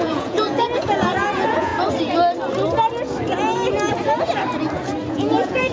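Chatter: several children's voices talking at once, none clearly heard above the others.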